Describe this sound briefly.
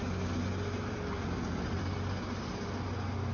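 Terex RH170 mining front shovel working.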